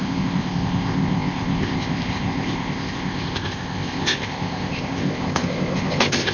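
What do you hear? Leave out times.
A lash-up of three CN diesel locomotives, a GMD1 leading, running light past at close range. The diesel engines rumble, louder as they come near, with sharp wheel clicks over the rail joints.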